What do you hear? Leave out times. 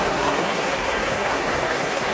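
Several Sodi RT8 rental karts running on a wet track, their engines rising and falling as they pass, with tyres hissing on the wet asphalt.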